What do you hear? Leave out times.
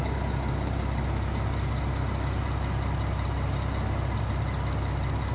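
1998 Mack E7-300 inline-six diesel engine idling steadily on a test run.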